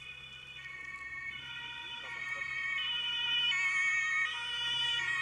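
German two-tone emergency-vehicle siren (Martinshorn) alternating between a high and a low tone about every three-quarters of a second, getting louder from about one and a half seconds in.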